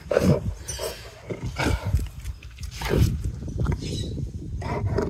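Rottweiler growling low in several short rumbles spread over a few seconds.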